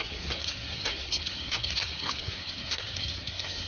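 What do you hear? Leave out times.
Modified Harbor Freight panel wagon being pulled along pavement on its pneumatic tyres: a low rolling rumble with irregular light clicks and crackles.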